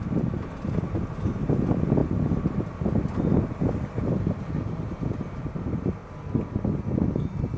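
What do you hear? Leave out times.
Ford Bronco Raptor driving along a sandy dirt trail.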